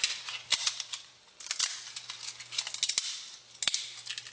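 Dry lasagna noodles being snapped into pieces by hand, a quick irregular series of sharp cracks.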